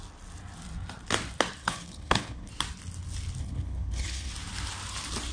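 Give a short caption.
Clear micro-perforated POF shrink film crinkling as it is handled and crumpled by hand.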